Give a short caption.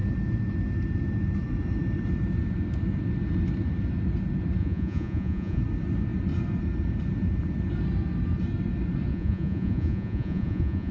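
Jet airliner cabin noise by the wing.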